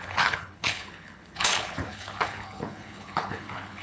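Metal spoon stirring ice cubes, fruit and jelly in strawberry milk and Sprite in a glass bowl: a few irregular clinks and sloshing strokes.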